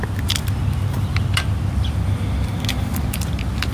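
Scattered light scuffs and gritty clicks of worn Sperry Top-Sider leather boat shoes, their soles coming loose, shifting on a concrete sidewalk, over a low steady rumble.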